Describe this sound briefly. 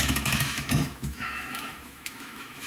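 Hand-turned coil-winding jig clicking rapidly in runs as copper wire and cable are wound onto the core.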